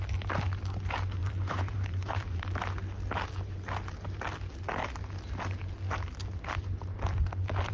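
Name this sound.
footsteps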